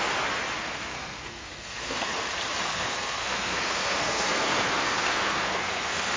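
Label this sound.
ocean waves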